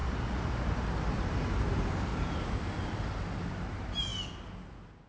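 Low, steady city traffic hum that fades out to silence, with one short bird chirp about four seconds in.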